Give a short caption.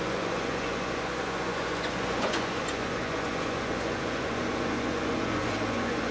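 CASE 770 EX backhoe loader's diesel engine running steadily while the backhoe arm digs.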